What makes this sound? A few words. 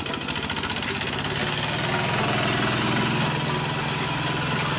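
walking tractor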